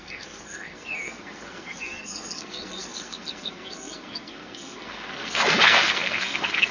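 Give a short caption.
Wild birds calling at the waterside: series of chirps and short falling whistles.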